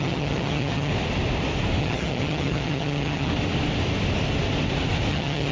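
Ocean surf breaking and washing ashore: a steady rushing noise, with a low rumble of wind on the microphone.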